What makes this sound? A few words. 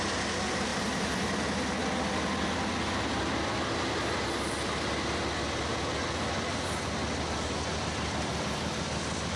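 freight train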